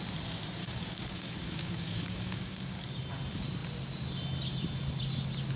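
Beef steaks and skewers sizzling on a charcoal grill, with a few sharp crackles about a second to two seconds in, over a steady low hum.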